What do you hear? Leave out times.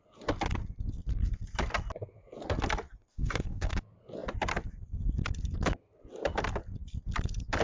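Skateboard wheels rolling on a plywood quarter pipe, with the board's tail clacking onto the coping and the board slapping and clattering on the wood, over and over in many short clips that start and stop abruptly.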